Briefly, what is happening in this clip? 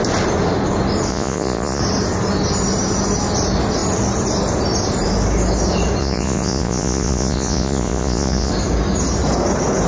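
Streetcar in motion heard from inside the car: a steady low rumble of it rolling along.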